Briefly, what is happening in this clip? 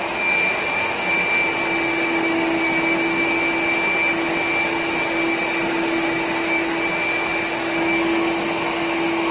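Handheld leaf blower running steadily at full output, a constant rush of air with a steady whine over it, blowing a gust of about 60 km/h of airflow.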